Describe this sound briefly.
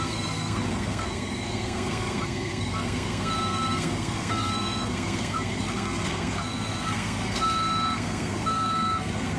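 CAT compact excavator's diesel engine running under load while it tracks up onto a trailer.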